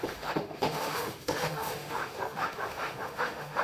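Wooden spatula stirring and scraping thick moong dal halwa mixture, with sugar just stirred in, around a pan, in quick repeated strokes a few times a second.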